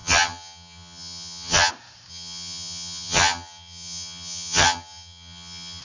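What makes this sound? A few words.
sharp sound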